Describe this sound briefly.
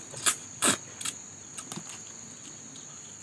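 Close-up eating sounds: irregular wet smacks, clicks and slurps of lips and teeth as ripe mango flesh is bitten and sucked off the skin, with a few louder smacks scattered through. A steady high thin whine, like a cricket, runs under it.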